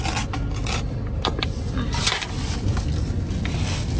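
Crinkling of an aluminium foil pan and a plastic spoon scraping in it, a run of short scratchy crackles and a few sharp clicks, over the low rumble of a car.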